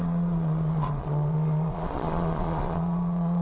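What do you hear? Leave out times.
Supercharged 1.8-litre four-cylinder engine of a 2010 Lotus Exige S260 at high revs under hard acceleration, heard from inside the car. Its pitch climbs steadily as it pulls through the gears and drops sharply a few times where it shifts up or comes off the throttle for a corner.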